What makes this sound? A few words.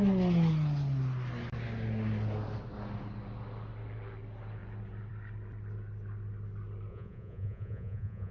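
engine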